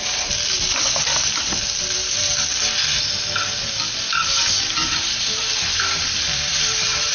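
Pork chops sizzling as they sear in a hot cast-iron skillet. Metal tongs click and scrape against the pan several times as the chops are turned.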